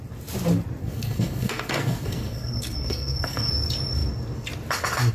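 Close-up eating sounds: a person chewing a mouthful of rice and chicken, with a few light clicks and knocks from hands and plates. Under it runs a steady low hum, and a faint thin high whine lasts about two seconds in the middle.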